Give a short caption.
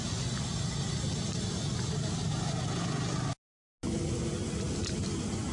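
A steady low engine-like rumble with a background of distant voices and outdoor noise.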